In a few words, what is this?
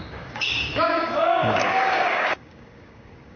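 table tennis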